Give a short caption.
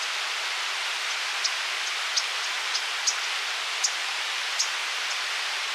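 Steady rush of flowing river water, with about a dozen short, high ticks scattered irregularly through it.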